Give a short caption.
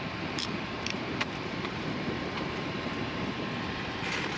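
A commercial air-conditioning system running with a steady mechanical hum.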